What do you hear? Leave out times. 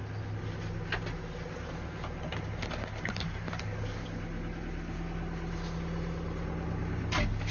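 Komatsu WB-150AWS backhoe's diesel engine running steadily.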